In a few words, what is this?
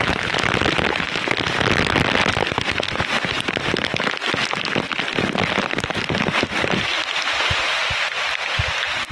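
rain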